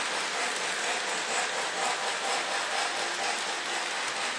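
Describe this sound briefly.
Three-rail O-gauge model train running past on its track.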